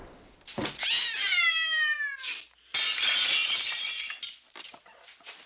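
A cat's long screeching yowl, falling in pitch, about half a second in, followed by glass shattering as the cat breaks through a window pane.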